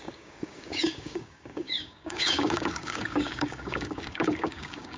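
Water pouring from a plastic 2-litre bottle into a cut-off plastic bottle bowl, splashing and gurgling. It starts about two seconds in and runs on.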